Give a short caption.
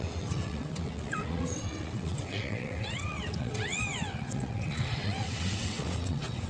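Newborn kittens mewing faintly.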